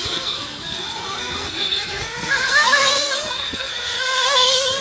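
RC truggy's motor revving on a dirt track, its pitch rising and falling with the throttle, loudest twice, about three and about four and a half seconds in.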